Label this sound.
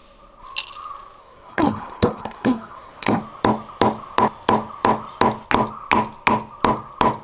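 mortar and pestle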